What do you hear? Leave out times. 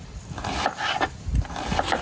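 Pieces of lamb liver, lung and heart sizzling as they fry in a wide black metal pan, stirred and scraped with a wooden spatula.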